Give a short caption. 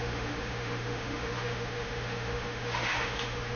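Kittens eating from a bowl: a few short clicks and crunches of kibble against the bowl.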